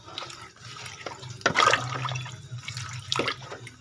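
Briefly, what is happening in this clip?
Water sloshing and splashing in a large cooking pot as a wooden spatula stirs beef shank and trotters in spiced water, in irregular strokes.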